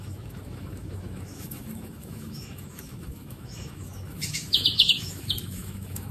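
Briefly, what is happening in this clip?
Guinea pigs chewing fresh grass, a faint steady munching and rustling.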